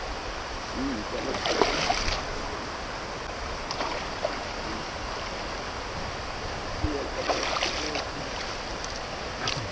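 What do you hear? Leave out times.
Steady rushing of river rapids.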